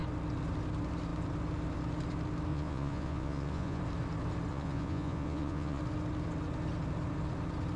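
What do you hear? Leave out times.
Farm tractor's diesel engine running at a steady speed, a constant drone with a steady hum that does not change.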